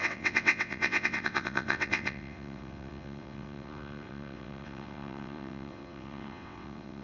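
Rapid string of duck quacks, about nine a second, which stops about two seconds in, over a steady low hum.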